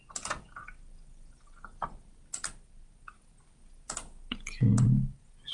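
Scattered computer keyboard keystrokes: a handful of short, sharp clicks, some in quick pairs, spread a second or two apart with quiet between them.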